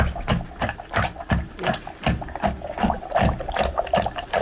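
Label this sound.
mortar and pestle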